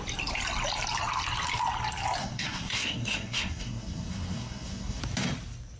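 A drink poured from a bottle into a glass, the pour rising in pitch as the glass fills. A few light clinks follow, then one sharper knock a little after five seconds in.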